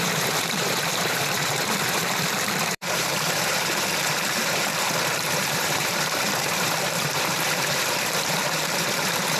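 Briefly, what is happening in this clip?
Steady rush of water from a small stream pouring over rocks.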